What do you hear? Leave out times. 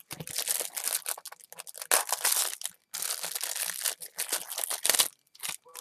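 Crinkling and tearing of 1986 Fleer trading-card pack wrappers handled and ripped open by hand, in irregular bursts of crackle.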